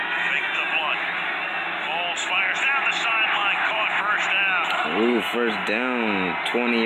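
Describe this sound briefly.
A televised American football broadcast playing through a TV speaker: a steady stadium crowd roar under play-by-play commentary.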